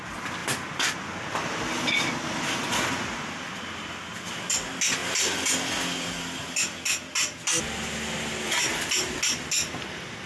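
Hammer blows on a wooden door frame, knocking its corner joints together: irregular sharp knocks coming in clusters, with pauses between them.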